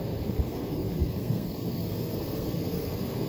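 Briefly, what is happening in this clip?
Devagiri Express passenger train running along the track: a steady, loud rumble of wheels on rails with irregular low knocks.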